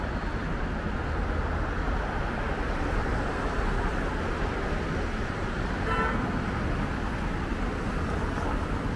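Steady road traffic running past on a busy city street, with a single short vehicle horn toot about six seconds in.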